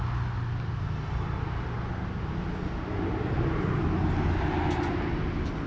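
Low, steady engine hum of a vehicle, swelling a little about halfway through.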